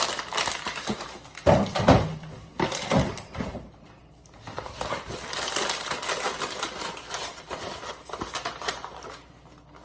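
Rustling and crinkling of a snack bag and other bags being handled, with a few knocks about one and a half and two and a half seconds in.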